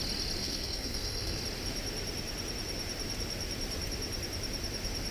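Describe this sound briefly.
Steady high-pitched chorus of crickets trilling together.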